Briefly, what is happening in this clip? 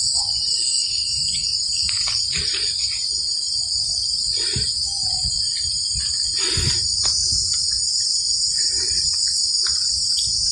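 Steady, high-pitched drone of forest insects calling without a break, faint.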